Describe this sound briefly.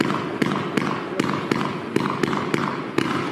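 A 25-shot 30 mm firework mine cake firing in quick succession.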